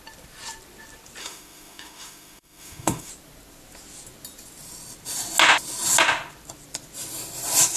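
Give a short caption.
Kitchen knife slicing peeled raw potatoes on a wooden cutting board.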